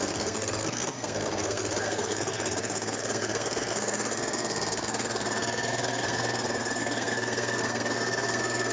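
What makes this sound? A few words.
snowmobile engine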